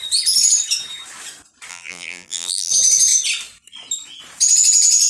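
Budgerigars calling in three loud bursts of rapid, high-pitched chirping, each about a second long, with small knocks from the wooden nest box being handled between them.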